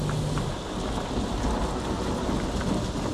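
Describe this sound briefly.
Cloth mitter curtains and wrap brushes of a Peco soft-cloth car wash tunnel slapping and rubbing over a car, with spraying water, heard from inside the car.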